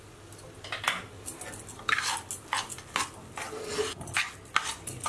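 Metal spatula stirring thick, cooked-down carrot halwa in a kadhai. It scrapes and knocks against the pan in irregular strokes, starting about a second in.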